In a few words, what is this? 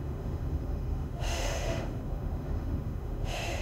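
breathing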